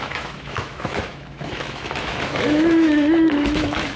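Rustling and crinkling of a plastic mailer bag being handled and opened, with sharp crackles. Over the second half a voice hums a held, wavering note.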